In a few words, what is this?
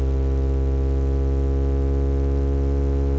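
car exhaust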